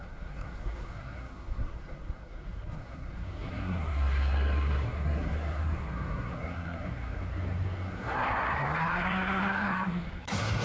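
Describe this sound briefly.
Peugeot 206 CC car engine running.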